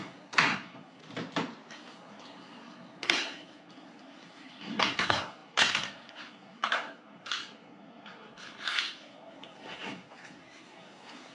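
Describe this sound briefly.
Small plastic compartment box of pocket-hole screws being handled and opened: a string of sharp plastic clicks and rattles, about a dozen.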